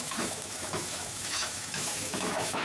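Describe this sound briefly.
Bread crusts frying in butter and sugar in a nonstick frying pan.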